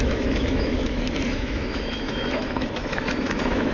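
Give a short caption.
Mountain bike rolling along a hardpacked dirt trail: a steady hum and rumble of the tyres on the dirt, with rattling from the bike.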